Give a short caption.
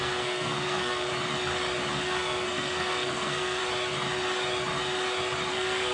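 Electric hand mixer running at low speed, its beaters working through cake batter, with a steady motor whine.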